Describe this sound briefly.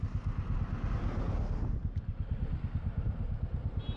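Motorcycle engine running at a steady pace, with an even, rapid pulsing exhaust beat.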